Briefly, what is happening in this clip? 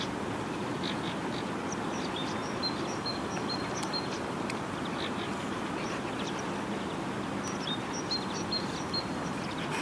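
Small birds chirping in short, scattered calls.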